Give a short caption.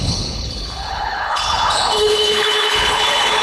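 A basketball dribbled on a wooden hall floor, with voices calling out, all echoing in a large sports hall.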